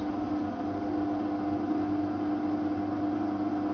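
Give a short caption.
Asko 12605 front-loading washing machine on its long spin, running with a steady, unchanging whine.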